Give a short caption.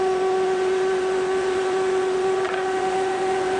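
Thickness planer and dust collector running with a steady whine.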